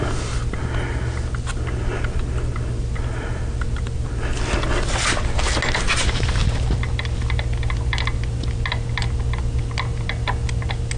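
Small metallic clicks and taps of hand tools and bolts being worked in by hand while mounting a motorcycle engine's oil pump, turning into a run of quick light clicks, about three or four a second, in the second half. A steady low hum runs underneath.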